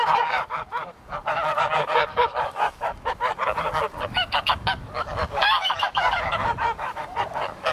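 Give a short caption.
A flock of white domestic geese gabbling and honking, with many calls overlapping into a continuous chatter.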